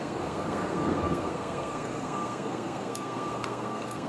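Steady indoor background hum with a thin, steady high whine, and two light clicks near the end.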